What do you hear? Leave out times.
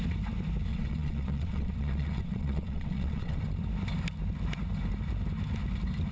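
Four-cylinder dirt-track race car engine running hard, heard loud from inside the cockpit, with a few short knocks from the car on the rough dirt track.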